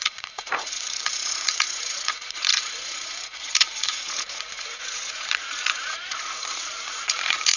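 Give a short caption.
Sandpaper rubbed by hand over a copper box's metal surface: an uneven scratchy scrubbing with many sharp clicks and knocks of metal.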